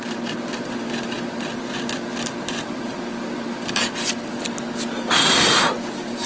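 Lie-Nielsen router plane's blade paring thin shavings from a shallow rabbet in a narrow board: faint scraping and small ticks over a steady low hum. About five seconds in comes a brief, loud rush of noise.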